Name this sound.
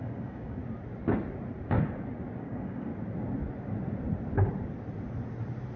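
fireworks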